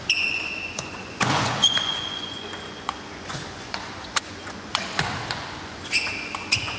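Table tennis rally: the celluloid ball clicks sharply and irregularly off the rackets and table, about a dozen times. High squeaks from the players' shoes on the court floor rise in three held stretches.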